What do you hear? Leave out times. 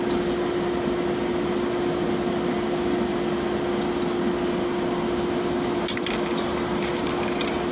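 Repeated short hissing bursts of an aerosol spray-paint can, over a steady mechanical hum.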